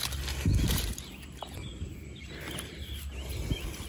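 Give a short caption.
A hand pruning saw cutting through the woody taproot of a chòi mòi (Antidesma) stump.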